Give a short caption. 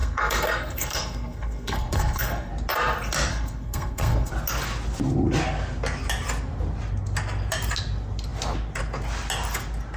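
Metal hand tools clicking and clinking as a ratchet with a long socket extension works the spark plugs out of the engine. Irregular sharp clicks, some in quick runs.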